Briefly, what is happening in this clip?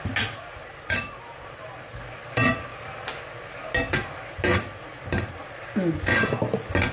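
Metal spoon stirring chopped greens in a black cast-iron pan, clinking and scraping against the pan about a dozen times at irregular intervals.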